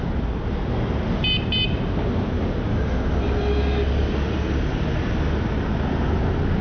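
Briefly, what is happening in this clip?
City street traffic heard from a moving bicycle, with steady road and wind rumble and cars and motorcycles running nearby.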